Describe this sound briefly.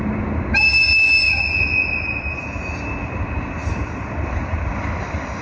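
Diesel railcar engine running with a steady low hum as the train moves.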